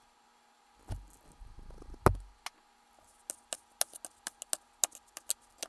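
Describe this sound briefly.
Stainless steel kitchen tongs clicking and tapping against a metal sheet tray as raw short ribs are picked up and turned.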